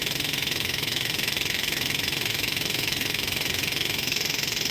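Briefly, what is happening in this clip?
Motorboat engine running steadily at speed while towing, with a constant hiss over it.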